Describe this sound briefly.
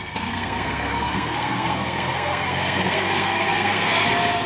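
Massey Ferguson 260 tractor's diesel engine pulling a loaded trolley, at lower revs for the first part with a few knocks.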